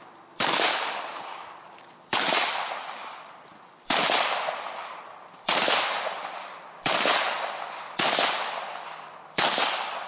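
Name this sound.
pistol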